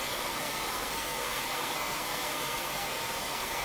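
Steady, even hiss of room tone and recording noise, with no distinct sound events.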